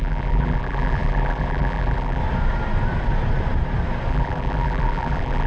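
Steady low rumble of a car driving along a snow-covered road: engine and tyre noise, with a faint steady whine on top.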